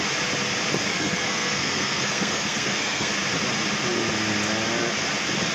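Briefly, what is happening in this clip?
Steady rush of airflow over the canopy of a Schempp-Hirth Duo Discus glider in flight, heard inside the cockpit.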